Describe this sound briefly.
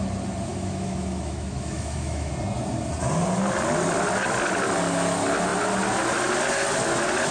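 Turbocharged drag-race car engines idling.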